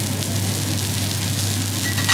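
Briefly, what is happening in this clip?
Wagyu steak sizzling on a teppanyaki griddle, a steady hiss over a low hum.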